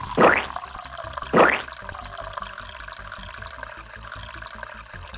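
Orange gel water beads poured into a clear glass blender jug. It starts with three short, loud pours that rise in pitch, like a vessel filling, then settles into a steadier wet trickle and patter.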